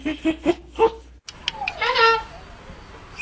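Several short squeaky calls from a young Barbary macaque, then, after an abrupt cut, a blue-and-yellow macaw calling: one loud, drawn-out call, with a rising whistle near the end.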